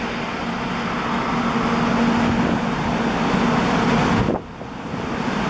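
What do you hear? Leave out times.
A Shinkansen bullet train running through the station at speed without stopping.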